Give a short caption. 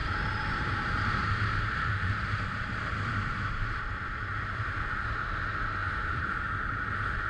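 Skis running fast down groomed snow, with wind rushing over the microphone.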